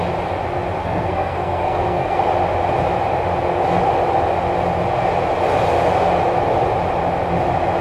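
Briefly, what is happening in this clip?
Running sound of a 413-series EMU motor car (MoHa 412) with MT54 traction motors, heard from inside the car while travelling at speed: a steady rumble and road noise.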